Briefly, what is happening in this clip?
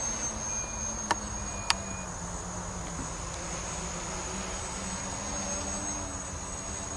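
Tricopter's three brushless motors (Joker 2826-12) with 8x4.5 propellers buzzing in flight, the pitch shifting a little with throttle.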